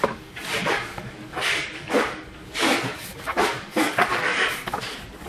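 Pages of a large photobook being turned and handled by hand: a series of quick paper swishes and rustles.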